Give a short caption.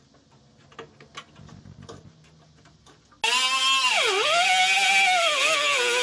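Scattered clinks and knocks of sheet steel being handled.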